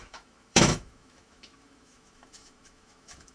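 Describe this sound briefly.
Metal hand tools clinking and clattering against a tube radio's metal chassis as they are picked up and set down.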